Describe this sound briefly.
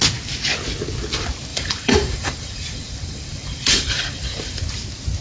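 A long-handled digging spade chopping into damp earth.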